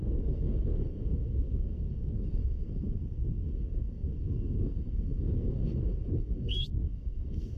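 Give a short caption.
Wind buffeting an action camera's microphone.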